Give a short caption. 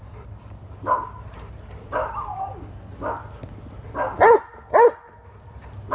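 Dog barks.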